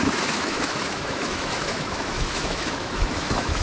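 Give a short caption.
Inlet stream of an alpine lake running, a steady rush of water.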